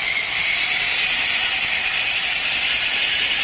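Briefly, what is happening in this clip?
Small DC electric motor and plastic gear train of a homemade tracked tractor model running, a steady high-pitched whine with gear chatter.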